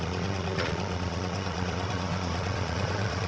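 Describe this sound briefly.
Diesel engines of Hitachi and Kobelco hydraulic excavators running steadily while digging soil, with a few short sharp knocks.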